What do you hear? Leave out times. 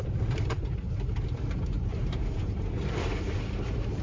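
Cabin noise of a car driven fast on a wet dirt and gravel surface: a steady low rumble of tyres on the loose, slick surface, with frequent sharp ticks of gravel striking the underbody and wheel wells.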